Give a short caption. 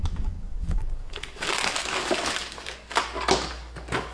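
Plastic and metal parts of a tower grow-light fixture clattering and knocking as it is handled and fitted.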